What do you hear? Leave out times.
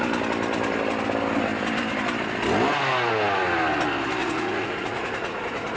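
A small engine revving.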